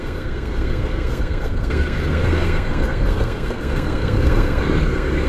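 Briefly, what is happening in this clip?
Hero Xpulse 200 4V's single-cylinder engine running steadily as the motorcycle is ridden.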